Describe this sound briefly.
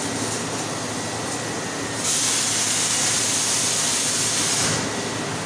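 CNC laser cutting machine cutting a metal sheet: a steady machine hum and hiss.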